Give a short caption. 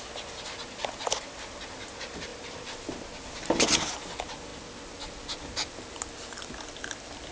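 Small dog panting rapidly in fear during a thunderstorm.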